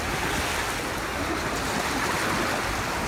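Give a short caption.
Steady wash of small waves on a sandy beach, with wind on the microphone.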